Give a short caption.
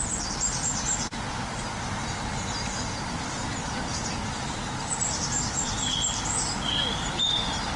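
Small songbirds chirping and trilling in scattered bursts.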